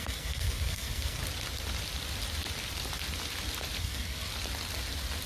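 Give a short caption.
Steady rain falling in woodland, with scattered sharp taps of single drops landing close by at irregular intervals, over a low rumble.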